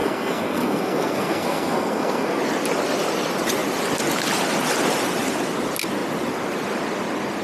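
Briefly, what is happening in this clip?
Shallow sea surf washing steadily around a wading angler's legs.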